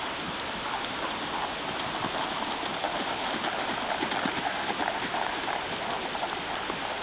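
Hoofbeats of an American Paint Horse mare cantering on arena sand, growing louder as she passes close about three and a half to four and a half seconds in, then fading, over a steady hiss.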